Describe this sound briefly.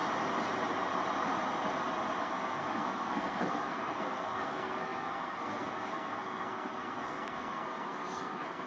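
ScotRail High Speed Train (InterCity 125) with Class 43 diesel power cars passing slowly, engines running and wheels clicking over rail joints and pointwork.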